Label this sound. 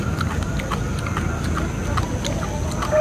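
rooster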